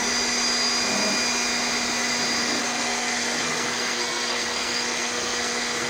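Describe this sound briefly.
Electric fan motor running at a steady hum with a rush of air.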